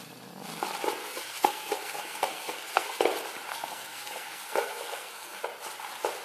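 Irregular light clicks, knocks and crinkles of plastic being handled: a hand in a clear plastic glove working at a plastic bowl of mixed hair dye.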